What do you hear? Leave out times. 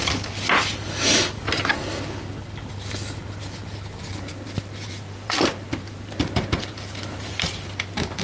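Paper sheets rustling and crinkling in irregular bursts as they are handled and slid about on a work table, with scattered taps and clicks, over a steady low hum.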